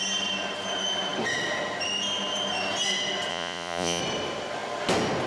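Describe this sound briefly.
Forging machine's ram striking red-hot steel blanks in the die.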